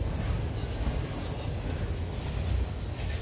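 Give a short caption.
Norfolk Southern intermodal freight cars rolling past.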